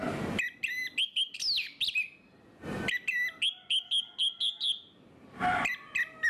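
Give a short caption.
Orange-headed thrush singing loudly.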